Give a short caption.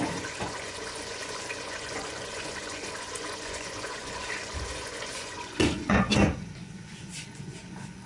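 Chicken curry simmering in an open stainless steel pot, a steady bubbling hiss.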